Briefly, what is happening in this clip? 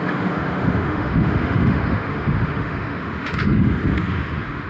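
Distant diesel locomotive engines running steadily.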